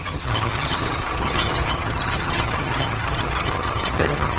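Tractor engine idling steadily at a low, even pitch, with a run of light clicks in the first part as a small plastic plough attachment is handled at the toy tractor's hitch.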